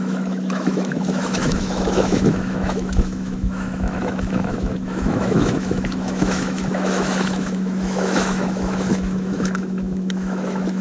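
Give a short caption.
A boat engine running at a steady speed, a constant hum, with wind buffeting the microphone and water splashing.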